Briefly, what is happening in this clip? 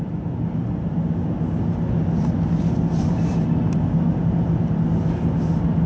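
Norfolk Southern train's GE diesel locomotives approaching, a steady low engine drone that grows gradually louder.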